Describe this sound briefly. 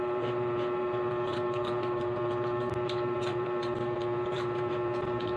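A loud, steady machine-like hum with a strong single tone, starting abruptly and holding even, with scattered short crackles of the foil snack bag being handled.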